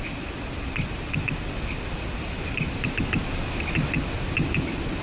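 Great spotted woodpecker pecking at wood: about sixteen sharp taps, irregular and often in small clusters, over a steady background hiss.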